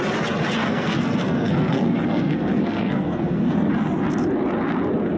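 Panavia Tornado fighter-bomber in flight, its twin RB199 turbofan engines giving a loud, steady, deep jet rumble.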